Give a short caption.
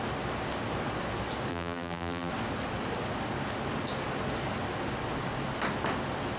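Paper quilling strip being wound onto a slotted quilling tool.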